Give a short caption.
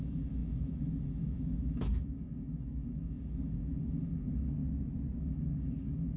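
Steady low rumble in the passenger cabin of a KTX high-speed train as it pulls slowly into the station and comes to a stop.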